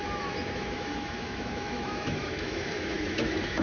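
Elegoo Neptune 4 Max 3D printer starting a print, running with a steady hum. Two sharp clicks come about half a second apart near the end.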